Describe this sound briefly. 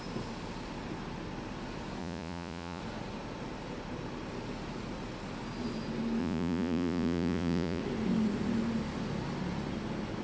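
Street traffic and tram noise heard from the upper deck of a double-decker electric tram: a steady mix of engine and road noise.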